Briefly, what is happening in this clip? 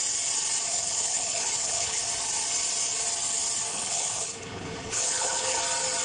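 Electric arc welding on steel pipe, sizzling steadily in long runs broken by a few short pauses.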